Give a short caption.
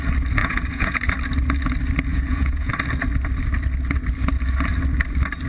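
Liteville 301 full-suspension mountain bike descending rough singletrack at speed: a steady low rumble of tyres on dirt and rock, with frequent clicks and knocks as the bike jolts over the ground.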